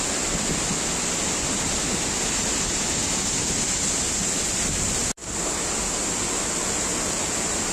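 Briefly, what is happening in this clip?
Steady rush of a large waterfall: the Indravati River falling about 100 feet over a rock cliff.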